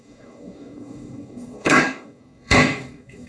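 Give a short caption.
Metal hand tools clinking.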